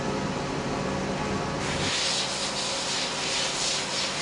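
Slant-bed CNC lathe machinery running: a steady hum with a low drone, which about two seconds in gives way to a rushing hiss that pulses unevenly.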